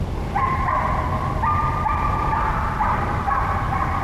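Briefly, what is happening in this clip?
A pack of deer-hunting hounds baying in long, drawn-out overlapping bawls, heard at a distance.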